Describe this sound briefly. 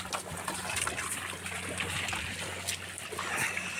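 A carabao's hooves and a loaded cart's wheels sloshing and squelching through deep, wet mud, in a run of irregular splats and knocks.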